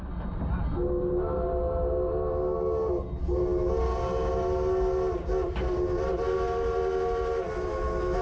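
Steam locomotive's multi-chime whistle blown in two long blasts, a short one and then a much longer one, over the steady low rumble of the running engine heard from inside the cab.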